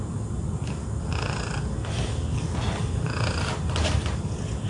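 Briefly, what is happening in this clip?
Domestic cat purring steadily in a low continuous rumble, with short scattered licking and rustling sounds as it grooms its paw.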